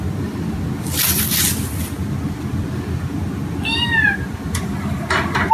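Bengal kitten giving a short, high meow that falls slightly in pitch about three and a half seconds in, then a second, very brief mew near the end, the loudest sound. A short scratchy rustle comes about a second in, and a few light taps near the end.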